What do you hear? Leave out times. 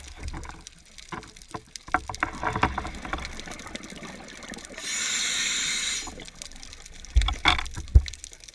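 A scuba diver breathing underwater, heard through the camera housing.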